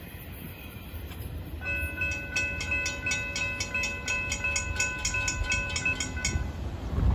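Railroad grade-crossing bell ringing, with rapid metallic strikes about four a second, while the crossing gates rise after a train has passed. It starts about one and a half seconds in and stops about six and a half seconds in, and a road vehicle rumbles over the crossing near the end.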